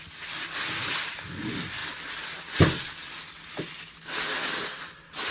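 Clear plastic bag crinkling and rustling as a large eyepiece is unwrapped by hand, with a single dull knock about two and a half seconds in.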